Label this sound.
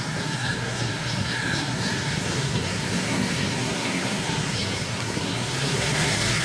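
vehicle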